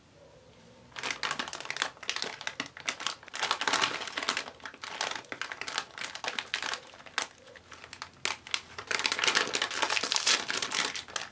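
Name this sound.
chip bag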